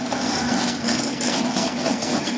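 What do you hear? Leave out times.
Electric butter churn running with a steady motor hum as it churns cream into butter.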